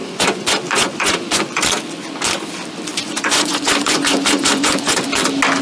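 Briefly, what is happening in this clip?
Ratchet wrench clicking in quick runs as fender bolts are backed out from under the car.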